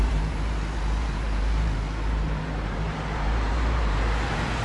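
Steady road traffic noise from a busy road close by, with a strong low rumble throughout.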